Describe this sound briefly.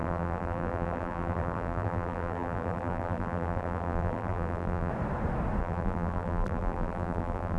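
Steady low rumble of a distant engine.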